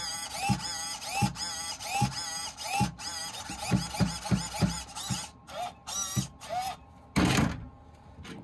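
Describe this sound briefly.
Suspension servos of a Redcat lowrider RC car whining in quick repeated bursts as the car is raised, dropped and hopped by remote control. Short rising and falling whines alternate with knocks of the car settling onto the table.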